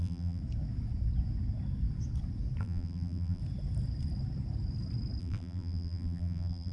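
Outdoor ambience: a steady, high-pitched insect trill that pulses in the second half, over a low rumble, with a few faint clicks.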